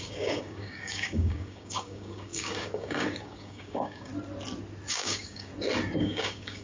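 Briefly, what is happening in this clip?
Close-miked eating sounds of egg biryani with gravy eaten by hand: chewing, biting and mouth clicks in a string of short separate sounds.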